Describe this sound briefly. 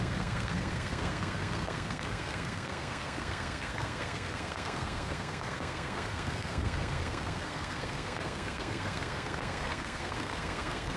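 Steady rain falling on forest leaves, an even hiss with scattered drops.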